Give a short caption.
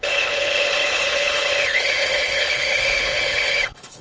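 Necchi electric sewing machine stitching fabric strips together, its motor running in long stretches with a steady whine that shifts up and down in pitch as the speed changes.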